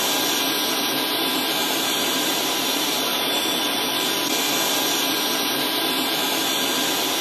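Apache helicopter turbine engines running steadily on the ground: an even rushing hiss with a thin, steady high whine.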